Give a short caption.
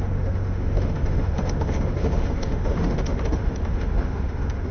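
Safari 4x4's engine running steadily as it drives over a rough dirt track, picked up by a camera on the vehicle's roof, with many small knocks and rattles from the bodywork.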